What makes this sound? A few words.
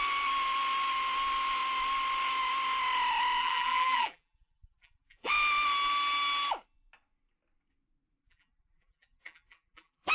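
cordless ratchet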